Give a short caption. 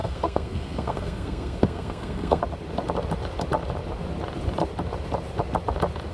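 Ride noise inside a moving diesel railcar: a steady low rumble from the engine and wheels on the rails, with frequent irregular sharp clicks and rattles.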